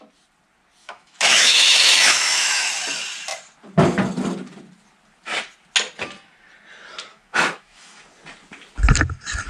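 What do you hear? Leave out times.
A handheld electric drill spins a 45-degree valve seat grinding stone on its pilot shaft against the cast-iron valve seat of a hit-and-miss engine head, cutting a new face into the worn seat.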